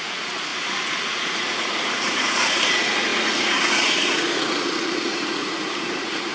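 Steady rushing noise of a distant passing engine, swelling about two and a half seconds in and fading again.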